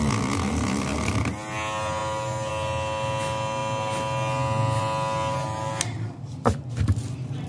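Small handheld corded electric rotary tool running with a steady buzz, switched on about a second in and cut off abruptly some four and a half seconds later. A couple of knocks follow as the metal turnbuckle is picked up.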